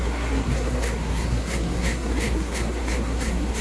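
A felt-tip marker drawing a line on the side of a roll of tape, in short faint strokes about three a second, starting under a second in.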